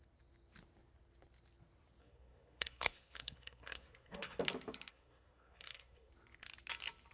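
Torque wrench ratchet and socket working on the main-cap stud nuts of an engine block: scattered metal clicks and short rattling runs, starting about two and a half seconds in.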